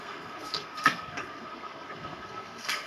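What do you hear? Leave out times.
A parcel being opened by hand: scattered sharp clicks, snips and crinkles of tape and packaging, about a dozen in all, over a faint steady hum.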